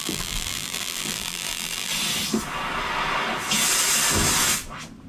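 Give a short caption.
Oxy-acetylene brazing torch hissing as gas rushes through the tip.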